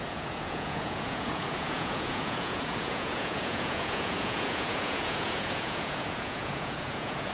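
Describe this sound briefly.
Ocean surf washing onto a sandy beach, a steady roar of breaking waves that swells and fades as each wave comes in.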